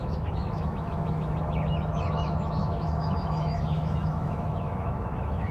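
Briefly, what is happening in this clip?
Songbirds chirping in short, scattered calls over a steady low rumble.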